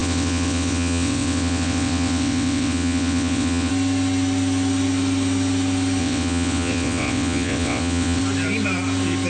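COSMEC FOX 22 S CNC router running with a steady hum of strong, constant low tones as its gantry and head travel over the empty table in a run without cutting.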